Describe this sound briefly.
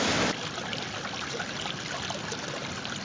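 Sea surf churning into white foam around rocks, a steady loud rush of water.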